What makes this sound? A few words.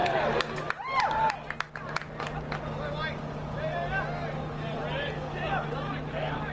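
crowd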